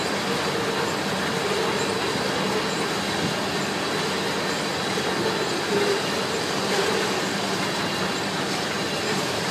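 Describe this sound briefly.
Freight train of loaded oil tank cars rolling past at close range: a steady rumble and rattle of steel wheels on rail. A thin, high, steady tone runs over it throughout.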